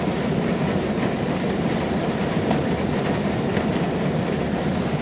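Steady rain falling, heard from behind rain-spattered window glass, with a faint single tick about four seconds in.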